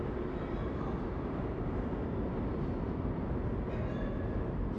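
New York City subway train running through the station: a loud, steady rumble of steel wheels on rail.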